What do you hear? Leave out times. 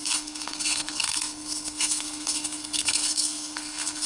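Small scissors snipping through burlap (jute cloth) glued along the edge of a cardboard frame: a long run of irregular, sharp snips. A steady low hum lies underneath.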